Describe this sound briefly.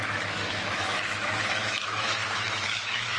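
Piston engines of several Supermarine Spitfires running in a low formation flypast: a steady, loud drone, with engine notes shifting in pitch as aircraft pass.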